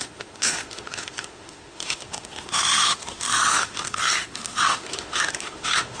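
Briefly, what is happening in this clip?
Close-miked mouth sounds of a person biting and chewing a crispy fried chicken snack.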